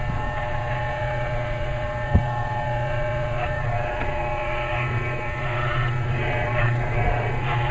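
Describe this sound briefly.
Electric dog clippers running with a steady hum as they shave through a dog's fur.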